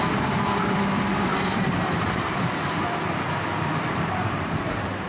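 Engine of heavy lifting equipment running steadily: a low drone with a thin high whine above it.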